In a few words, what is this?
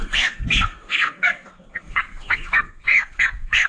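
chicken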